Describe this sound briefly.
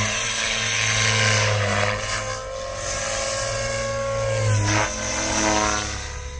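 Compass Warp 360 electric RC helicopter flying: a brushless Scorpion motor and gear whine over the rotor blades' steady whirr. The pitch dips and recovers several times as the blades are loaded.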